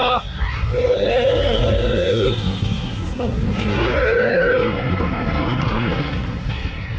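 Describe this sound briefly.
Wind rushing and buffeting over the camera microphone in flight under a tandem paraglider, a steady low rumble.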